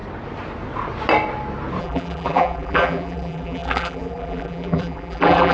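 Handling clinks and knocks as a metal aerosol spray can is moved and set down on a wooden floor: one sharp ringing clink, then several lighter knocks. A louder rough noise follows near the end.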